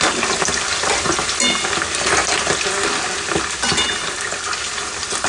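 Meatballs deep-frying in a pot of hot oil: a steady crackling sizzle, stirred partway through, with a couple of short ringing clinks.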